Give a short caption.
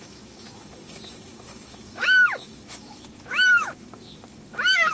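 Newborn kitten crying in short, high-pitched mews while its mother licks it clean just after birth.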